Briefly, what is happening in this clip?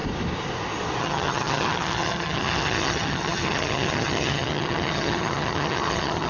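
The CFM56 turbofan engines of an Airbus A320-214 running at taxi power: a steady jet whine and rumble as the airliner taxis and lines up.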